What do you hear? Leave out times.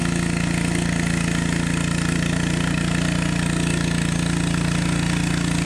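Garden pulling tractor's engine running at a steady, loud pitch under load as it drags a weight-transfer sled.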